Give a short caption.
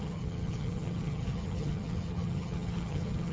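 Steady mechanical hum with several held tones over a low rumble, slowly growing louder.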